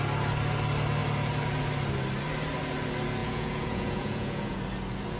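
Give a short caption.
Lamborghini Veneno's 6.5-litre V12 idling steadily.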